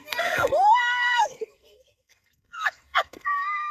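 A female voice screaming in fright: one long high scream about a second long near the start, then a shorter held scream near the end, with a couple of sharp knocks at the very start.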